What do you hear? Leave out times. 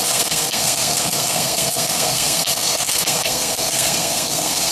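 Stuart Progress single-cylinder model steam engine running fast on live steam with its valve wide open.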